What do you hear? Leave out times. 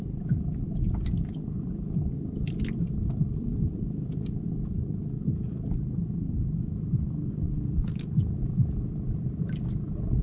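Wind rumbling on the microphone and water lapping against a small outrigger fishing boat, with scattered light clicks and ticks.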